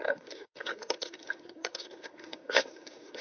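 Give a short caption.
Packing Petrobond foundry sand into a steel moulding flask.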